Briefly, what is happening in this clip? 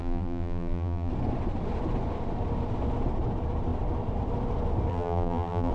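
Camaro ZL1 1LE's supercharged 6.2-litre V8 at full throttle on a race track, its pitch climbing slowly several times and dropping back with the shifts and braking, over a steady rush of wind and road noise.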